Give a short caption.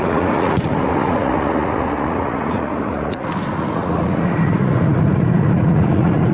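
Jet airliner engines at takeoff power as a twin-jet rolls down the runway, a steady noise.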